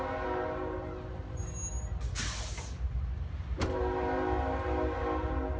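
Locomotive horn at a railroad crossing sounding two long blasts, each a chord of several steady notes, with a short burst of hiss between them and a low rumble underneath.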